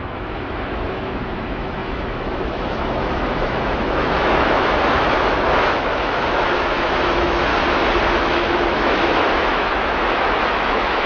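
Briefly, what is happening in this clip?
Boeing 787-9 jet engines (GE GEnx) on the landing roll just after touchdown.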